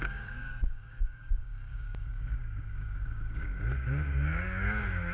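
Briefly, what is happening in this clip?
Polaris snowmobile engine running under throttle on a climb.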